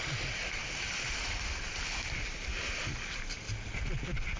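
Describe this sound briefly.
Sliding fast over soft, wet spring slush: a continuous slushy hiss, with occasional sharp knocks and scrapes as the snow gets rougher.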